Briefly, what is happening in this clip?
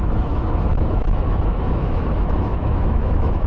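Steady road and engine rumble heard from inside a car travelling at expressway speed, loud and heavy in the low end.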